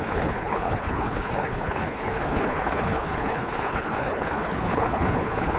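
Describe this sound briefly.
Steady wind rushing over the microphone of a camera carried on a moving bicycle.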